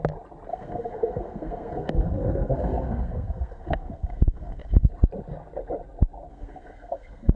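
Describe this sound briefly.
Swimming-pool water heard through a camera at and below the surface: muffled gurgling and bubbling, with frequent sharp knocks and clicks.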